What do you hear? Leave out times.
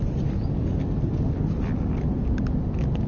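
Steady low background rumble with scattered faint clicks.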